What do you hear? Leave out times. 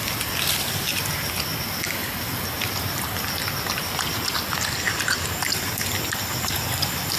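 Macaque eating rambutan fruit: scattered sharp clicks and crunches of chewing and peel being torn.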